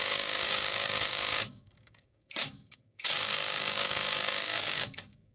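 Bauer brushless 3/8-inch cordless impact wrench hammering on a truck's lug nut. It runs in two bursts of about two seconds each, the first stopping about one and a half seconds in, with a short blip of the trigger between them.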